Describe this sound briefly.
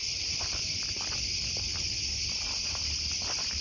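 Steady high-pitched drone of an insect chorus, with scattered light crunching footsteps on dry pine needles and earth.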